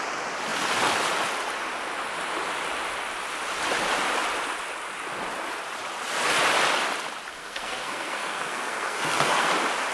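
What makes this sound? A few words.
ocean waves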